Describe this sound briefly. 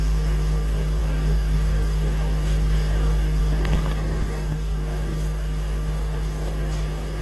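Steady electrical mains hum on the sound feed.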